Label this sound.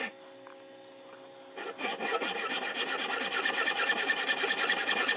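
hacksaw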